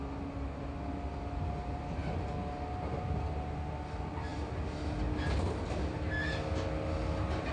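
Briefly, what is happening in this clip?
Onboard running sound of a 415 series 100-subseries electric train's motor car (MoHa 415-123) at speed: a steady rumble of wheels on rail under a steady motor hum.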